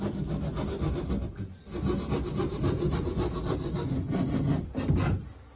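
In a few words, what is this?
saw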